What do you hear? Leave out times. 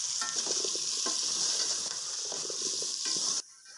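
Spiced masala sizzling loudly in a hot metal pot as it is stirred, a steady hiss in two stretches that start and stop sharply.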